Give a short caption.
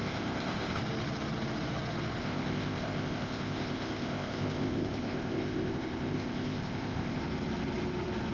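Diesel locomotive running hard as it struggles up a steep grade with a heavy train on its only working engine, with a steady hum.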